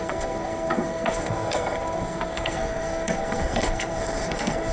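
Wrenches clicking and tapping on the mini CNC router's spindle collet nut as the end mill is loosened: a few faint, irregular metallic clicks, over a faint steady hum.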